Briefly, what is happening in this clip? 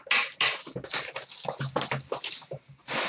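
Plastic shrink-wrap on a sealed cardboard hockey card box crinkling and tearing as it is cut open and pulled off, in a run of irregular crackles and rips.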